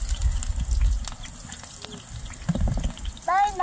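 Low rumble with a few faint clicks and crackles from the wood cooking fire, then near the end a small child's high-pitched voice rises briefly.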